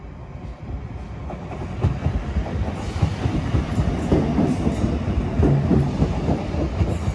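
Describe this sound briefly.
Class 320 electric multiple unit train running into the station. The rumble of wheels on rail builds to a loud peak.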